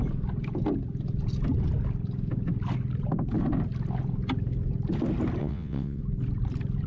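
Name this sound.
boat engine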